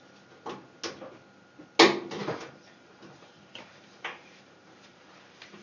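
Scattered knocks and clatters of hard objects being handled, about six in all, the loudest a sharp clatter with a short rattle about two seconds in, over a faint steady hum.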